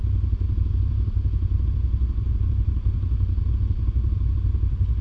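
Small off-road engine idling steadily, with a fast even low chug.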